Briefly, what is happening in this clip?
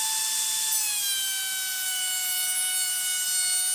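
Electric hand planer running in quick passes over a board, its whine dipping with each cut and recovering.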